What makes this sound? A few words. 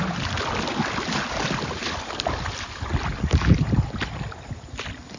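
river water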